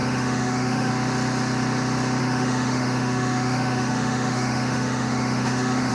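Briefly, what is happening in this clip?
Small engine of a powered pole saw running at a steady, even speed while held up to a tree limb.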